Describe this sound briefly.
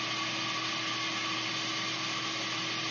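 Cylinder-head flow bench running steadily as it draws air through an intake port under test: a constant rush of air with a steady whine.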